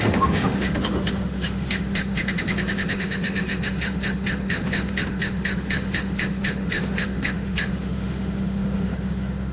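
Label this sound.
guinea fowl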